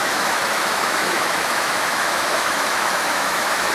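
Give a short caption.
Steady rushing of running water from a stream or small waterfall, even throughout.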